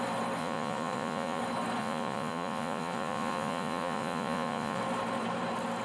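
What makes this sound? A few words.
lathe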